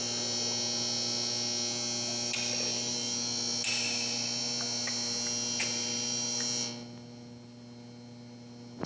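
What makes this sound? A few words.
electrical hum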